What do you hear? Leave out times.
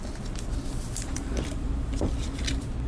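Scattered crinkling and rustling of foil trading-card pack wrappers being handled, in short irregular bursts over a steady low hum.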